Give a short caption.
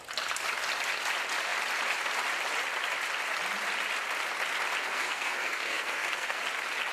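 Concert audience applauding.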